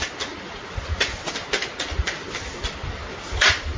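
Tarot cards being handled as a card is drawn from the deck: faint scattered ticks, then one sharp card snap about three and a half seconds in.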